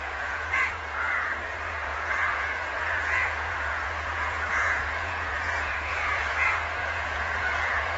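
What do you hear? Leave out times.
Crows cawing over and over, several birds calling at once, over a steady low hum.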